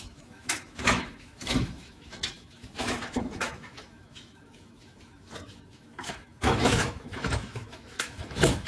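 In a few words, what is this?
cat scrabbling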